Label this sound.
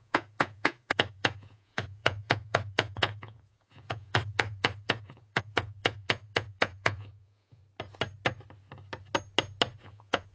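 hammer and chisel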